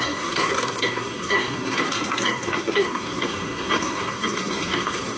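Regular ticking with a short ringing tone on each tick, about two ticks a second, over a steady hiss.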